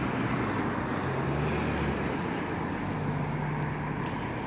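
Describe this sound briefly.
Road traffic: cars driving past, a steady rush of tyre and engine noise with a low engine hum underneath.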